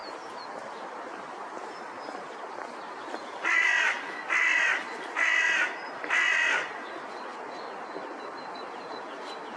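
Hooded crow cawing four times, evenly about a second apart, starting about three seconds in.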